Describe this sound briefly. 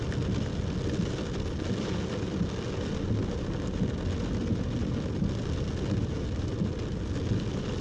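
Heavy rain drumming steadily on a moving car, heard from inside the cabin: a dense patter of drops on the roof and windshield mixed with the hiss of the wet road.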